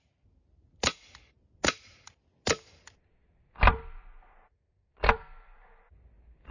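Suppressed .22 LR pistol firing CCI Quiet-22 subsonic rounds: a string of short, sharp cracks about a second apart, the later ones trailing off in a brief ringing tail.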